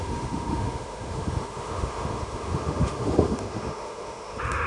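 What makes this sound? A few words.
wind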